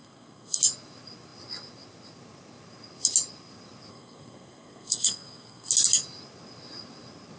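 Computer mouse clicking: four short groups of sharp double clicks a couple of seconds apart, the last group a quick flurry, over near-silent room tone.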